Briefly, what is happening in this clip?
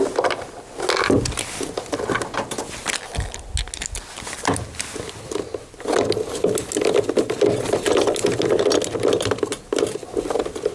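Screws and a sheet-metal pump bracket being handled and driven in with a T27 Torx driver: an irregular run of clicks, scrapes and light metallic jingling, with a few sharper knocks.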